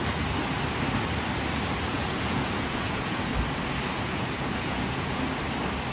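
Steady rain falling, an even hiss with no separate drops or other events standing out.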